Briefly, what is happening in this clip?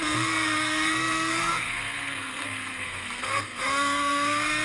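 Yamaha Banshee two-stroke twin quad engines running hard, the close one's pitch rising and falling with the throttle.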